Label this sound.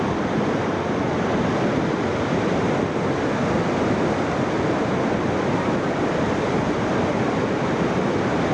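torrent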